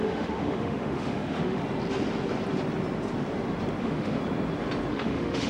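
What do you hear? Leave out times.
A train running on rails, a continuous rumble with the clickety-clack of wheels over the track.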